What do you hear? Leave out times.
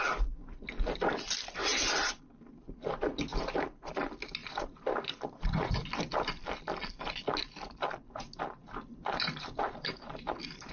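Close-miked slurping and wet chewing of Buldak spicy stir-fried instant noodles, with many sharp mouth clicks.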